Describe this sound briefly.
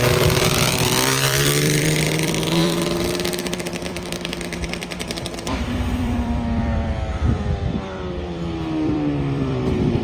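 Motorcycles riding past one after another, their engines accelerating.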